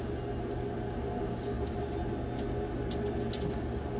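A few small metallic clicks and rattles as a folding rifle bipod's legs and clamp are handled and fitted to the rifle. The sharpest click comes about three and a half seconds in, over a faint steady hum.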